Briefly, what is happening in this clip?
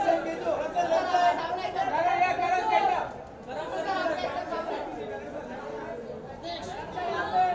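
Several people talking at once: overlapping, indistinct chatter of voices.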